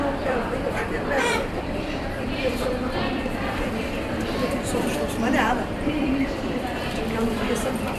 porto, mercato do bolhao - fruit sellers
fruit sellers, short soundwalk, (binaural)
16 October 2010, 10:20